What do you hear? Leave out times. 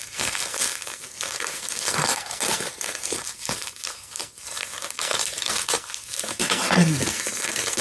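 Packaging crinkling and rustling as a well-wrapped parcel is unwrapped by hand, in irregular, scattered crackles.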